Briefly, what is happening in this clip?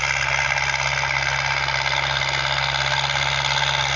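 Ford farm tractor's diesel engine running under load as it pulls a disc harrow through ploughed soil, steady in pitch and growing louder as the tractor comes closer.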